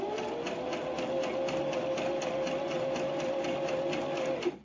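Brother XM2701 electric sewing machine sewing a zigzag stitch: the motor spins up in the first half second, then runs at a steady speed with a rapid, even rhythm of needle strokes, and stops suddenly near the end.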